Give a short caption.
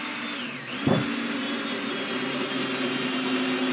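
DeWalt cordless drill driving a long wood screw into lumber.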